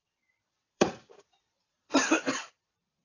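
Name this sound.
dart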